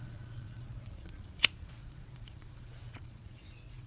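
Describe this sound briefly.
A few sharp plastic clicks as the washing machine's plastic control-panel casing is pressed and handled.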